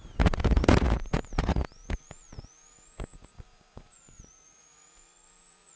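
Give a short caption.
Rally car intercom line crackling with interference.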